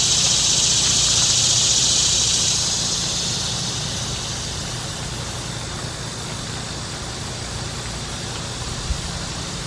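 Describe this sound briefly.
Cicadas buzzing in long waves that swell and fade, over a low steady hum.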